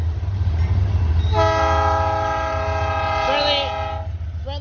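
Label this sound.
train horn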